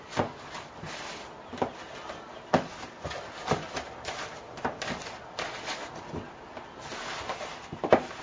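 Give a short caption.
Eggplant slices being turned over and set down by hand on an aluminium baking sheet: scattered light taps and clicks at irregular intervals.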